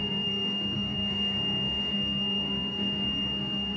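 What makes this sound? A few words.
grill beeper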